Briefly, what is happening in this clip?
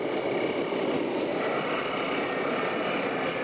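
Homebuilt backyard jet engine, a small turbocharger-style gas turbine, running loudly on pressurised kerosene with no throttle valve, so it is either full throttle or off.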